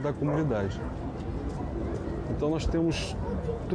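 Pigeon cooing, with a call about half a second in and another near three seconds, over a moderate outdoor background.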